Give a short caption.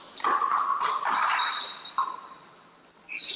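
Frontenis rally: a rubber ball cracking off strung racquets and the fronton wall.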